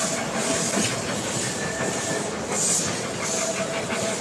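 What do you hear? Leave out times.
Narrow-gauge Beyer Peacock 2-4-0T steam tank engine No 8 Fenella pulling away with its train: steam hisses loudly from the open cylinder drain cocks.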